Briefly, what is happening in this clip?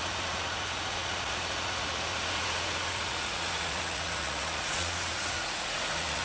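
Heavy diesel engines of a crawler bulldozer and a semi-truck idling steadily.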